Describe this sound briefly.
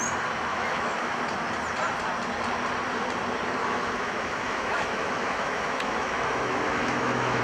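A distant engine drone over steady outdoor background noise.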